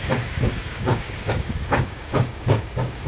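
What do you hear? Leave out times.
SY-class 2-8-2 steam locomotive working hard to keep a heavy loaded coal train moving.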